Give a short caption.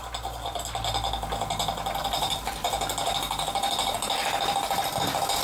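Small model steam engine running on steam from its gas-fired copper boiler, with a fast, even beat of its moving parts and exhaust that grows louder as it goes. It is very quiet, with hardly any noise.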